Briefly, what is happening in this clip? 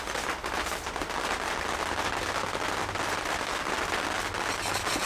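Steel wood chisel being rubbed back and forth on an oiled two-grit sharpening stone, a continuous gritty scraping.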